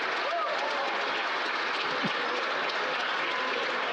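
Members of Parliament applauding steadily in the House of Commons chamber, with voices calling out underneath.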